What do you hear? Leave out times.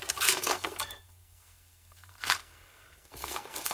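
Plastic packaging being handled: irregular crinkling and rustling with scattered light clicks, opening with one sharp knock.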